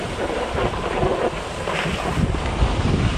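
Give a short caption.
Skis hissing and scraping as they carve down packed snow, with wind buffeting the microphone in a low, gusting rumble.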